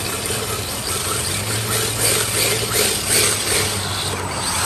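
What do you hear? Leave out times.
Electric RC drift car (Traxxas 4Tec 2.0) being driven, over a steady low rumble.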